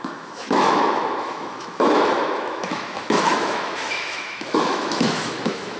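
Tennis rally: sharp pops of the ball struck by rackets and bouncing on the court, about one every second or so, each ringing on in the long echo of a large indoor hall.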